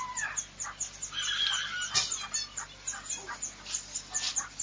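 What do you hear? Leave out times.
Chickens clucking and calling several times, with quick high chirping running throughout.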